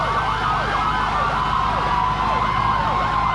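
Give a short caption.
Several fire-truck sirens wailing and yelping at once, overlapping, over the low rumble of the trucks' engines as they pass.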